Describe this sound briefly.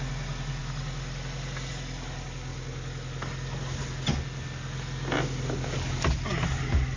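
Suzuki 4x4's engine running steadily at low revs with a low hum, the vehicle moving along a dirt track.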